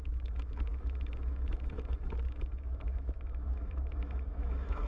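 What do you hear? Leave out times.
Mountain bike riding down a dirt singletrack: tyre noise and frequent clicks and rattles from the bike over bumps.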